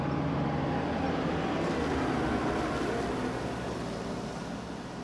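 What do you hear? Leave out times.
Piranha 5 eight-wheeled armoured vehicle's diesel engine and tyres as it drives past.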